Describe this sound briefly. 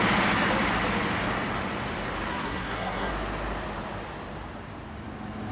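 Road traffic noise.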